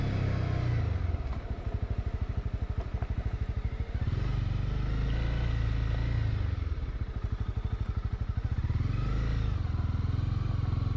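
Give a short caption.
Honda CB300R's single-cylinder engine running while riding.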